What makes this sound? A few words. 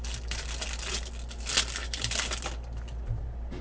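card pack wrapper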